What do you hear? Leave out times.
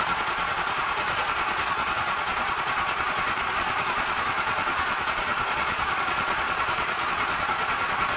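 Chevrolet 350 small-block V8 crate engine in a Jeep CJ7 firing up for the first time.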